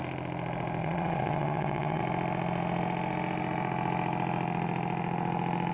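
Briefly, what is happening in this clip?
1973 Kenworth logging truck's diesel engine running on its Jake brake (engine compression brake) while the loaded truck descends.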